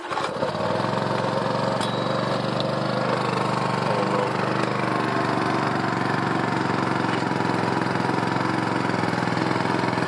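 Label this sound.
generator engine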